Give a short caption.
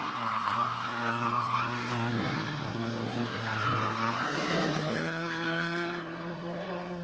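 Small Group N 1300–1600 cc rally hatchbacks racing uphill past one after another, their engines revving hard, pitch dropping and climbing again as they lift and shift through the bends, with tyres squealing.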